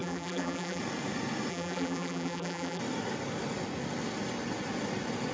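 Gas torch burning with a steady rushing hiss while a brass trumpet valve set is preheated in its flame, ready for soft-soldering a baluster.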